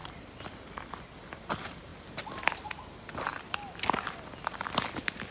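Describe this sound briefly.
A steady high-pitched insect drone, cricket-like, runs on unbroken.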